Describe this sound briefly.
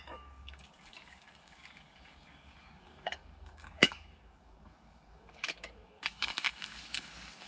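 Sharp metallic clinks of an aluminium camping kettle and pot being handled on a Trangia stove.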